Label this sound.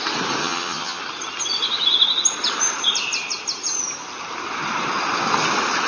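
birds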